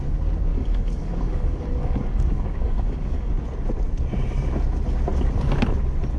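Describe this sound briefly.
Jeep driving slowly along a rough gravel trail.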